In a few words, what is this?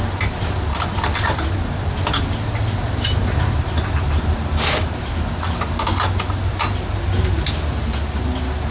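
hand tools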